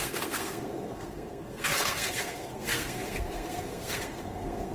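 Paper towel rubbing across a quartz worktop, fading out within the first second, followed by a few faint, brief scuffs.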